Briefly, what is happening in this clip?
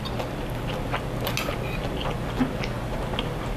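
Small clicks and clinks of chopsticks and a metal cup at the table.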